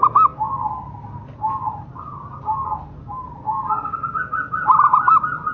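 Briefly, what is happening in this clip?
Zebra dove (perkutut) cooing.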